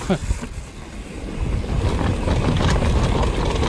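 Mountain bike running down a dirt trail: wind buffeting the microphone and the bike rattling over rough ground. It grows louder and busier about one and a half seconds in as speed picks up.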